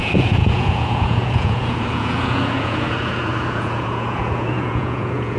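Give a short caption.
Light city street traffic.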